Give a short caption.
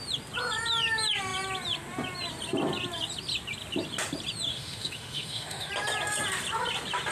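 Young chickens peeping steadily, a dense run of rapid high-pitched peeps.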